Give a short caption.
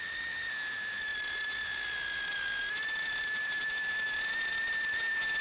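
Micro FPV quadcopter's motors whining at a high, fairly steady pitch.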